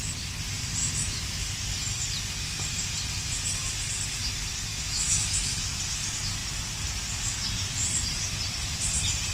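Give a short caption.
Outdoor park ambience: a steady low rumble with faint, short bird chirps scattered throughout.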